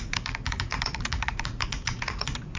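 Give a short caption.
Continuous fast typing on a FEKER Alice 80 gasket-mount ergonomic mechanical keyboard with Gateron G Pro 2.0 Yellow linear switches, a flexible PC plate and thick silicone dampening inside the case. The keystrokes sound muted, with no rattle, and pause briefly a few times.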